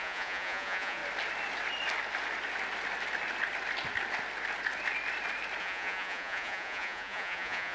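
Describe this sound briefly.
Audience applauding.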